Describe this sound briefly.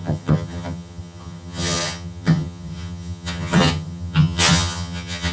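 Handling noise from a plastic bottle of white glue and a plastic mixing bowl.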